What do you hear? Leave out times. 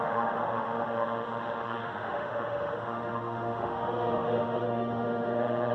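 Helicopter taking off and flying close by.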